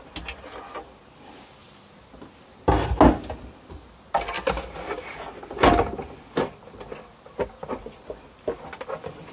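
Handling noises from a partly stripped-down air fryer being worked on: scattered light clicks and rattles of plastic and metal parts, with two louder knocks about three and six seconds in.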